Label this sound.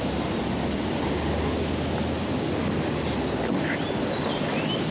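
rope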